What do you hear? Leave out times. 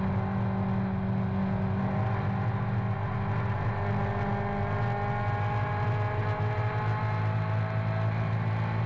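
Toyota race car's engine heard from inside the cockpit, running hard at high revs with the pitch slowly rising between gear changes.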